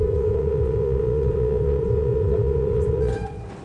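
Pipe organ holding a loud sustained chord: two close high notes beating against each other over deep, pulsing bass notes. The chord cuts off a little over three seconds in, and the hall's reverberation dies away.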